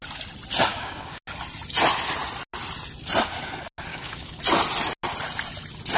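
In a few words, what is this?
water splash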